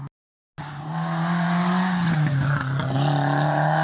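Historic rally car engine running hard on a special stage. After a brief dropout near the start, the engine comes in loud, its pitch dips briefly around the middle, then holds steady at high revs.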